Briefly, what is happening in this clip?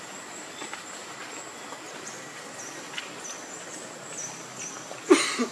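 Outdoor ambience of insects droning with a steady high tone, with short high chirps scattered through.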